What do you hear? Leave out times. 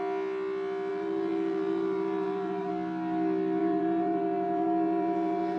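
Federal Signal Thunderbolt outdoor warning siren sounding a steady alert tone, swelling and fading as its horn rotates. The pitch wavers slightly, the sign of an ailing siren.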